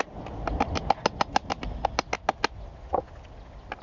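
Hammer tapping a tool into the plastic lid of a lead-acid car battery to crack the welded top off: a quick run of sharp knocks, about six a second, stopping shortly before three seconds in, then a few single knocks.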